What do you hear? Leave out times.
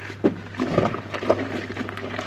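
A soapy sponge squeezed and kneaded by rubber-gloved hands in a basin of thick suds: irregular wet squelching and squishing with crackling foam.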